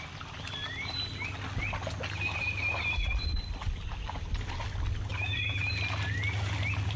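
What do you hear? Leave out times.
A bird sings the same short whistled phrases over and over above a low steady hum.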